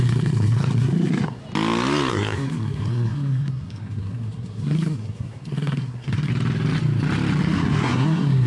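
Minibike's 107cc Honda-clone single-cylinder four-stroke engine running loud as the bike is ridden. The sound drops out for a moment about a second in, then the engine revs up sharply, and afterwards it runs lower with short revs rising and falling.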